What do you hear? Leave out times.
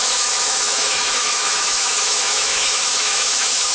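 Rebuilt Bulleid Merchant Navy class steam locomotive 35018 standing still and blowing off steam at its safety valves: a loud, steady hiss with several steady tones mixed in.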